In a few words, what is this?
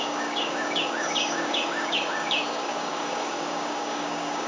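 bird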